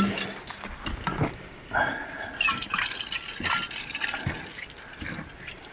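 Red wine poured from a bottle into an aluminium canteen, gurgling and glugging faintly through the canteen's narrow neck. A few light clicks and knocks of handling come first, and the pouring starts about two seconds in.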